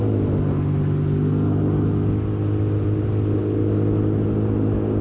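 Sea-Doo jet ski engine running at a steady cruising speed, a loud, even drone whose pitch dips slightly in the first half second and then holds steady.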